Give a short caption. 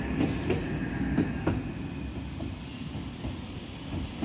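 I11 passenger coaches rolling past as the train pulls out, their wheels clicking in a steady run of clacks over rail joints and points under a low rumble. Now and then there is a faint, brief wheel squeal.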